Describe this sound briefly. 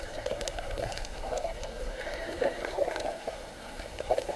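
Muffled gurgling and sloshing of water around an action camera held underwater, with brief louder surges and a few faint clicks.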